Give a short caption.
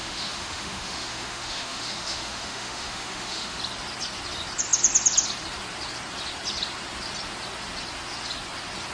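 Small birds chirping over and over against a steady outdoor background hum.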